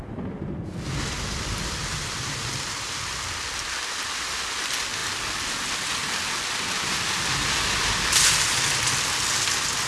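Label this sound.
thunderstorm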